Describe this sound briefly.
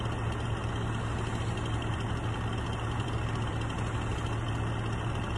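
A large engine idling steadily.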